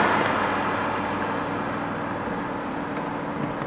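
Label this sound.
car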